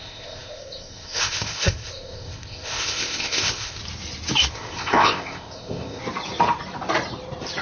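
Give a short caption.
Dry kindling being handled by hand: pine needles, dry grass, leaves and a pine cone rustling and crackling.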